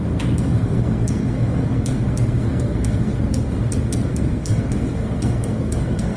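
Light, irregular clicks and taps: calculator keys being pressed and a stylus tapping an interactive whiteboard as digits are written. A steady low room hum lies beneath them.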